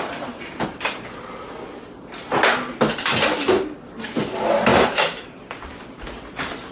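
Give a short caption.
Scattered light knocks, clatters and rattles of small objects being handled and set down.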